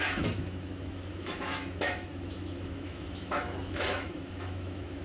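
Hands pressing and rubbing breadcrumbs onto coated eggplant slices in a stainless steel tray: a few bouts of crumbly scraping against the metal, with a light knock on the tray a little past one and a half seconds in, over a steady low hum.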